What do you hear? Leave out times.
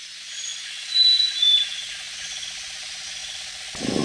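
Jungle ambience fading in.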